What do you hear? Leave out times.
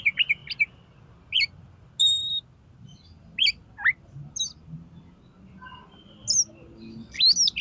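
Oriental magpie-robin (kacer) singing in the rapid, agitated 'konslet' style: quick bursts of whistled notes and trills, broken by several short harsh notes, with brief pauses between phrases.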